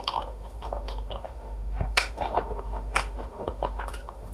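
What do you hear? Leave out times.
Close-miked chewing of a woman eating fufu with egusi soup by hand, with many irregular sharp mouth clicks and smacks.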